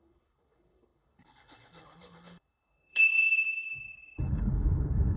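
A short rustle, then a single bright bell-like ding about two and a half seconds in that rings and fades away over about a second. From about halfway through, a loud, steady low rumble of a car's cabin noise while driving takes over.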